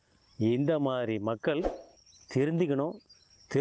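A man talking in short phrases with pauses, over a faint, steady high chirping of crickets in the background. One sharp click comes just before the middle.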